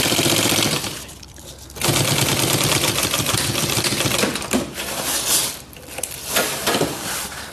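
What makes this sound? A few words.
sewing machine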